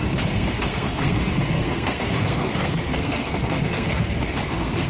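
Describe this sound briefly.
Freight train passing, its wagons' wheels clicking over rail joints in a quick, uneven run of clacks over a steady rumble.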